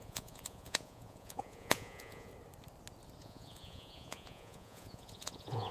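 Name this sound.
frying pan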